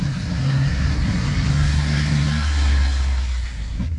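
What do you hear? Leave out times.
Jeep Wrangler engine running while driving, heard from inside the cabin.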